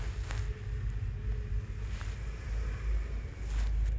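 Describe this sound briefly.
Low steady rumble.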